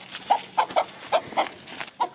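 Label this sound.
rooster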